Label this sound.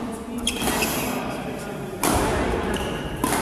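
badminton racket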